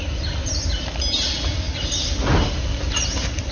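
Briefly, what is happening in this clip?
Small forest birds chirping, many short falling calls one after another, over a steady low rumble.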